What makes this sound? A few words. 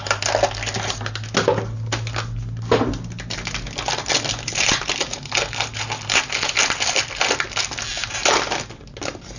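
card pack wrapper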